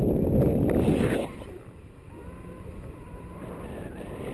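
Wind rushing and buffeting over a pole-mounted action camera's microphone in tandem paraglider flight, loud for about a second and a half, then dropping suddenly to a softer, steady rush.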